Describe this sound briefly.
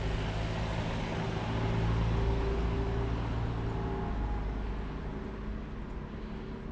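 A car drives past on a paved road.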